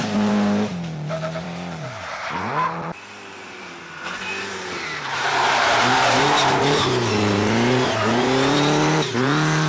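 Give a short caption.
Mercedes-Benz 190E rally cars driven hard through hairpin bends, engines revving high and dropping with each gear change as they pass. Several passes follow one another, each ending in an abrupt cut. The last pass is quieter and more distant.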